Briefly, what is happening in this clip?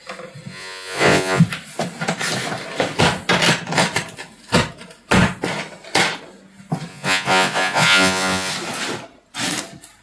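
Long-haired cat moving about inside a cardboard box: irregular scraping and rustling of paws and fur against the cardboard.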